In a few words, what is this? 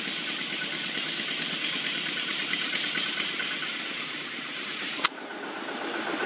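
ambience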